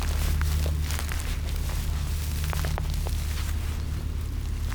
river Drava, Loka - dry stones, skin
Starše, Slovenia, 12 October 2014